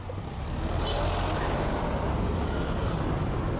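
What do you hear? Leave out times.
A motor vehicle engine running steadily close by: an even low rumble with no revving.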